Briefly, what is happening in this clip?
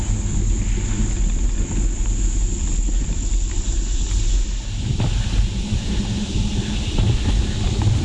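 Wind buffeting the microphone of a camera on a moving bicycle: a loud, steady low rumble with scattered faint ticks.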